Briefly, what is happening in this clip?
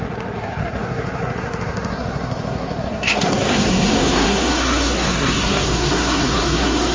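Gas engine of a Wood-Mizer LT15 Wide bandsaw mill idling.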